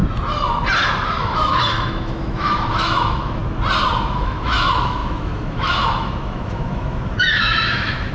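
A large bird calling: six harsh calls about one a second, then a longer, different call near the end.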